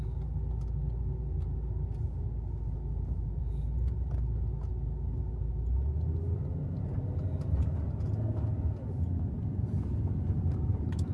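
Steady low engine and road rumble heard inside the cabin of an old camper van driving at low speed. About six seconds in, the engine note shifts slightly higher as the van pulls on.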